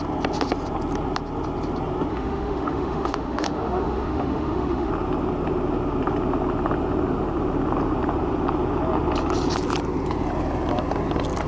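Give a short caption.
Jeep Wrangler engine running low and steady as the Jeep crawls slowly over rock, with scattered clicks and crunches from the tyres and stones. Faint voices in the background.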